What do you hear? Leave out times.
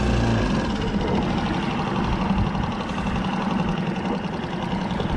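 A boat's outboard motor running steadily under way while trolling, mixed with water rushing along the hull.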